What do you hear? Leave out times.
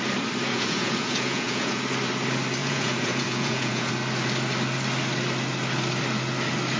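Farm tractor engine running steadily while pulling a New Holland 315 small square baler at work.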